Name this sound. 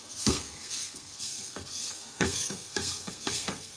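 spatula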